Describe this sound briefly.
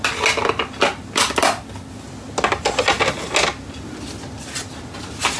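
Light clicks and taps of stamping supplies being handled and put away on a wooden tabletop, in irregular clusters.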